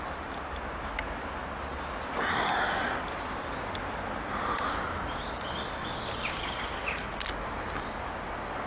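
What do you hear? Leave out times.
Small garden birds chirping: a run of short, high notes, each sliding downward, over a steady outdoor hiss.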